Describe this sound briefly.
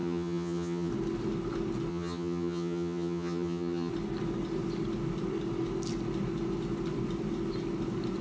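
Klarstein AeroVital air fryer running mid-cook: a steady fan-and-motor hum at one constant pitch, with faint scattered small clicks and crackles.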